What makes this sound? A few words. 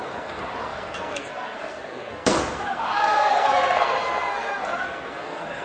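balloon pop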